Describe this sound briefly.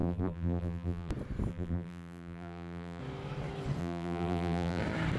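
A car sliding sideways on a wet race track, its engine revving up and down through the slide, with tyre noise.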